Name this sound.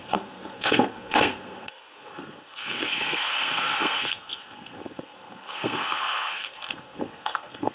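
drill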